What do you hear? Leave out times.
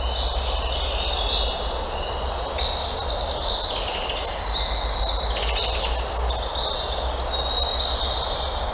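Several songbirds singing at once, a dense chorus of overlapping chirps and trills over a faint steady background hum.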